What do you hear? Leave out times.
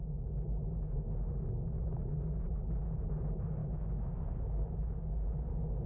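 Wind rushing over the microphone of a bike-mounted camera on a fast road-bicycle descent: a loud, steady low rumble with road noise.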